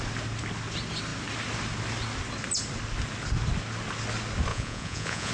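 Wind on the microphone over a steady low drone, with a couple of low thumps in the second half and one short, high falling chirp about two and a half seconds in.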